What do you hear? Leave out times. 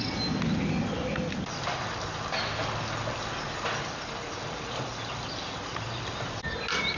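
Outdoor campsite ambience: birds chirping and faint distant voices over a steady background hum.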